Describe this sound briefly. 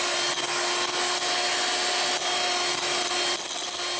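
Electric hand mixer running at a steady pitch, its beaters whipping cream in a glass bowl while sweetened condensed milk is worked in.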